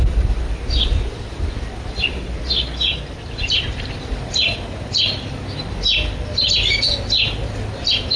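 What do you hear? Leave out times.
Birds chirping outdoors.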